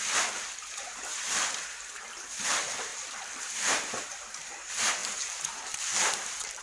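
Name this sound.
water splashing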